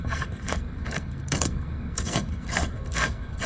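Soft, irregular scrapes and clicks, about two or three a second, as a billet 6AN transmission cooler-line fitting is turned by hand into the threaded port of the transmission case, metal threads rubbing against metal.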